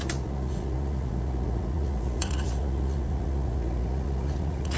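Steady low electrical hum under a few faint clicks and scratches from a metal crochet hook catching the yarn as stitches are worked.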